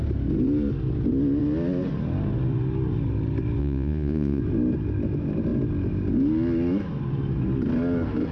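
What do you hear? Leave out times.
Off-road dirt bike engine working hard through a trail section, revving up and down repeatedly as the throttle is opened and shut.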